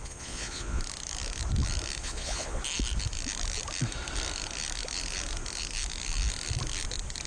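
Fly reel clicking as a hooked bass is played and line is reeled in, with a few low thumps from handling.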